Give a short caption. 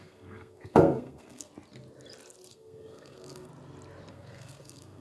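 Close-miked wet eating sounds of eating by hand: fingers squishing rice with jhol chicken curry gravy on a plate.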